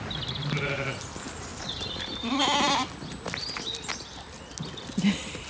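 Sheep bleating twice: a low call about half a second in, then a louder, wavering call near the middle. A few faint clicks follow.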